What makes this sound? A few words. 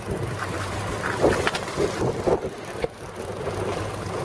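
outboard motor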